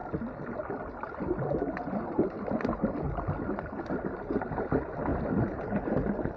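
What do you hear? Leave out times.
Muffled water noise, an uneven rushing and sloshing, picked up by an underwater camera as it moves through the water.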